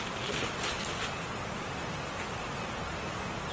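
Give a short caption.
Steady high-pitched insect trill, like a cricket's, over quiet forest background.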